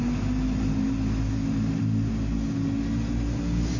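Engine of an amphibious duck tour vehicle running steadily with a low drone, heard from inside the open passenger cabin. A brief hiss comes in near the end.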